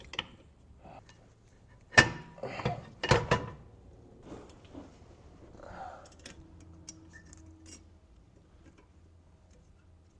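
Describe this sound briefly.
Sparse metallic clicks and clinks of brake pads, caliper and hand tools being fitted on a BMW E46 rear disc brake.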